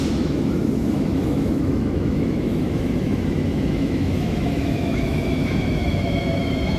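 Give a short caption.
Bucharest Metro train, a Bombardier Movia set, pulling into the station and braking to a stop.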